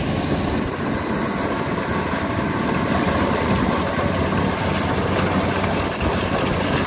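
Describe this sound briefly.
Kubota combine harvester's diesel engine and threshing machinery running steadily as it cuts and threshes rice.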